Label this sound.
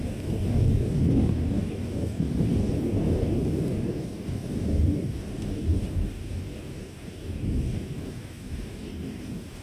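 thunder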